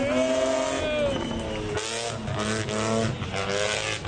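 A drift car's engine held at high revs through a slide, its pitch dropping about a second in and climbing back up on the next slide, with tyres skidding underneath.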